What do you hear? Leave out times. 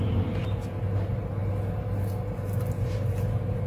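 A metal spoon spreading thick semolina batter around a frying pan.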